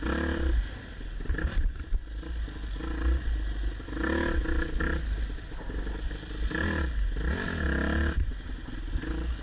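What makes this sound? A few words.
dirt bike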